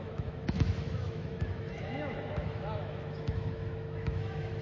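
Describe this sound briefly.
Indoor sports hall during a volleyball match: players' voices call out in a reverberant hall, with scattered thumps of a volleyball bouncing on the court floor and short shoe squeaks, over a steady hum.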